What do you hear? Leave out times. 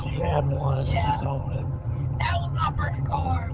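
Steady low drone of a truck's engine and road noise heard inside the cab while driving, with people talking over it throughout.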